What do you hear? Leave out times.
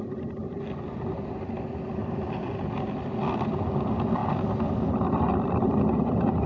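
Scania R480 snowplough truck approaching and passing close by, its diesel engine running steadily and growing louder throughout, with a rising rush of snow thrown off the plough blade.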